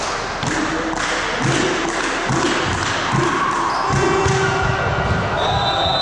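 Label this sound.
bouncing ball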